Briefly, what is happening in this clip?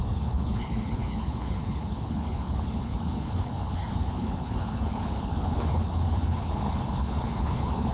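Summer woodland ambience: a steady drone of insects over a low rumble.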